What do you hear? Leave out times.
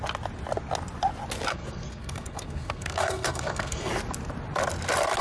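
Clicks, knocks and scrapes of a toy garbage truck being handled and pushed through dirt and scraps of paper and plastic trash.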